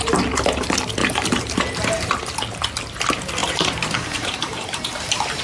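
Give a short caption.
Two pit bull puppies eating wet, milky food from steel bowls: a continuous run of quick wet lapping, slurping and smacking sounds.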